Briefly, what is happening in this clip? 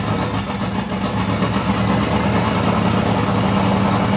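Turbocharged 5.0-litre small-block Ford V8 running loud through an open downpipe with no exhaust, just after its first start on newly installed, untuned fuel injection. It keeps running only while fed throttle, and the sound sags briefly a few times; the owner thinks it may be getting too much fuel.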